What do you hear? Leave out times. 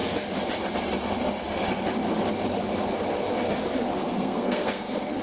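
Passenger train coach running along the track, heard from on board: a steady rolling rumble with the wheels clicking over rail joints now and then.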